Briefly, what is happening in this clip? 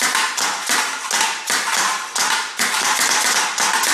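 Improvised kitchen percussion: a wooden stick beating on a metal pot, with a glass jar played alongside, in a fast, steady run of taps.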